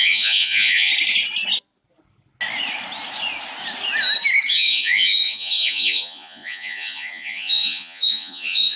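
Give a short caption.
Many birds chirping and twittering together in a dense, busy chorus, with one high note repeated over and over.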